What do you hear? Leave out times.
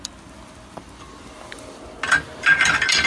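A quiet stretch.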